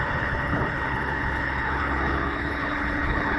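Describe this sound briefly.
Align T-Rex 700 radio-controlled helicopter in flight, its main rotor and drive running with a steady drone.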